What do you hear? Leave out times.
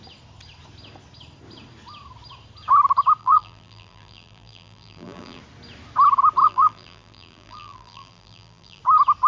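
Female zebra dove calling a male.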